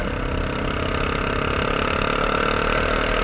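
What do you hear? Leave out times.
Yamaha TT-R trail bike's single-cylinder four-stroke engine running under way, its revs rising and falling several times as the rider rolls on and off the throttle through the gears. Wind rumbles on the helmet camera's microphone.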